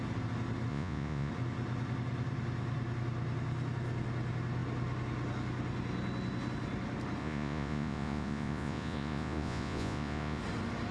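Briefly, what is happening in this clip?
KiHa 47 diesel railcar's engine idling.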